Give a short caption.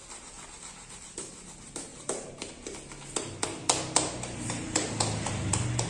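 Shaving brush lathering cream onto skin with soft bristle brushing.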